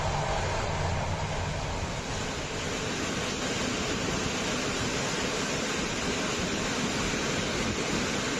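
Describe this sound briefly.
Bo-type (Poznań-built) passenger coach running along the track.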